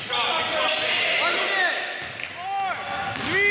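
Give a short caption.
Basketball game on a hardwood gym floor: a ball bouncing, sneakers squeaking and players' indistinct voices echoing around a large hall.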